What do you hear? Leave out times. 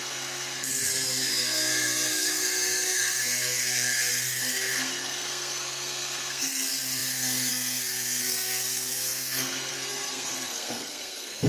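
A power saw motor running steadily while cutting decorative panel sheet.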